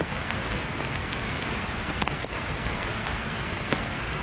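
Heavy rain falling steadily, with scattered sharp ticks of nearby drops.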